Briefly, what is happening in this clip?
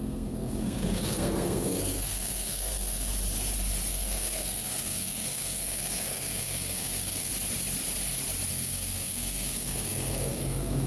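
High-pressure rinse jets of a touchless car wash blasting water onto the van, heard from inside the bare metal cargo area.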